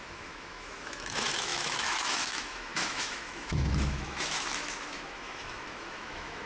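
Plastic food packets rustling as they are rummaged through inside a wooden kitchen cabinet, with a few small clicks, then a single loud thump about three and a half seconds in.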